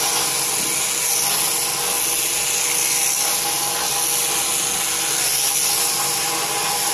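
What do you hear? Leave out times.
Electric sheep-shearing handpiece, driven by a hanging drive cable, running steadily as it shears through a sheep's fleece.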